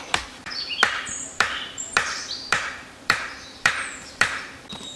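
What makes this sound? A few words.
hatchet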